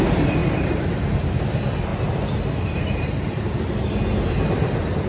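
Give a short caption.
Long freight train of autorack cars rolling past at trackside: a steady, loud rumble and rattle of steel wheels on the rails.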